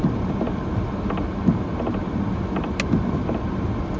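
Steady low rumble of a car's engine and road noise heard inside the cabin while driving, with a single faint click about three seconds in.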